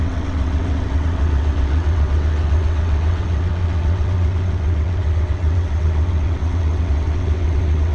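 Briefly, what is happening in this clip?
Caltrain F40PH diesel locomotive's engine running with a steady, deep hum.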